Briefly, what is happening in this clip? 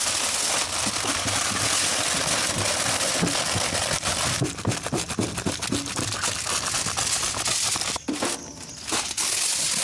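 Aluminium foil crinkling and crumpling as hands fold it and press it down into a wrap.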